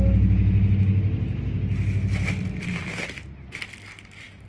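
A motor vehicle's engine hum, loud at first and fading away over about three seconds, with a few crinkles and crackles of plastic packing being worked at.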